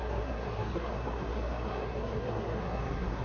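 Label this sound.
diesel locomotive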